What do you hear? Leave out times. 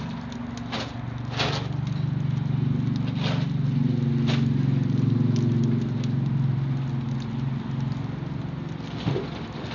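Wood fire crackling in an offset smoker's firebox, with sharp pops scattered throughout.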